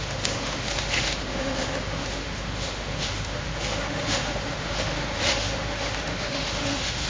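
A bee buzzing steadily in flight, the buzz stopping about six and a half seconds in. Scattered short crackles come through as a macaque chews a piece of bees' nest.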